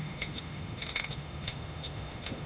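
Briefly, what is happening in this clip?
Mexican jumping beans rocking and hopping on a ceramic plate, giving irregular clusters of faint light clicks and taps; each jump is set off by the moth caterpillar inside the seed jerking.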